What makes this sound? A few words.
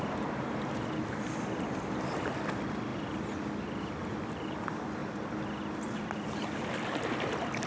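pond ambience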